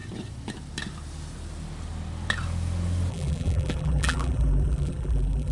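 Pork pieces tipped from an aluminium pot into a hot wok, sizzling and being stirred, with several sharp clinks of the metal spatula and pot against the wok. A low rumble swells in the middle and eases off near the end.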